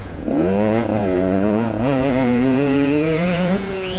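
Enduro motorcycle engine under throttle, heard from on board the bike. It blips at the start, dips, then climbs in pitch and wavers up and down. Near the end it drops briefly and picks up again.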